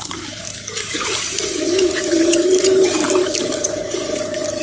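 Lake water sloshing and splashing at the shallow shore, under a faint steady hum.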